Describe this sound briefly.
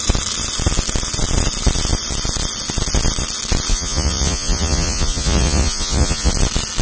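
MIG (gas metal arc) welding arc laying a bead on structural steel, a steady crackling buzz.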